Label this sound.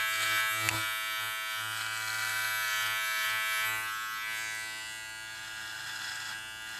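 hair trimmer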